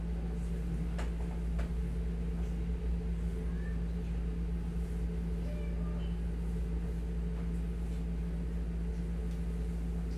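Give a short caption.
Steady low hum of a room air conditioner.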